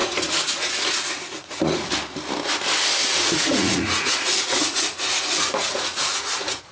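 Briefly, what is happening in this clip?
Cardboard box and packing tape being handled and pulled open by hand.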